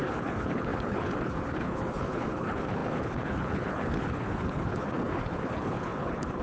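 Steady wind rushing over the microphone of a rider on a Bezior S1 electric scooter at speed, with the scooter's motor making little sound of its own under the wind.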